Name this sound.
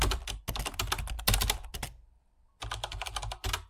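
keyboard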